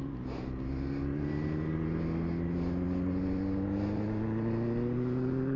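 Motorcycle engine pulling steadily in one gear, its pitch rising slowly and evenly as it gains speed.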